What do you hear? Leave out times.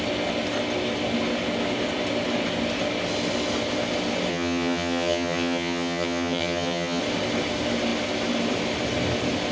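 Small bench metal lathe running steadily while facing a part, a steady mechanical hum, with its cross slide fed by a cordless drill turning the handwheel.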